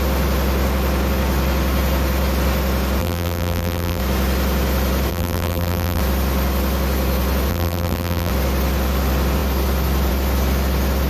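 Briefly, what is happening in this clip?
Large band sawmill running steadily: a loud, constant machine hum.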